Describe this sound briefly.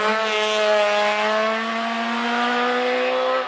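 Rally car engines accelerating hard along a tarmac stage, the engine note climbing steadily in each gear and dropping at each upshift, several times over.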